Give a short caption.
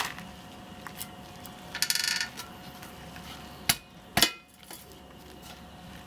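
Steel spade blade striking down on a small dead LiPo battery lying on a concrete paver.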